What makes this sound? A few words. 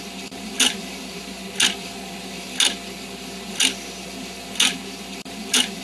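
clock tick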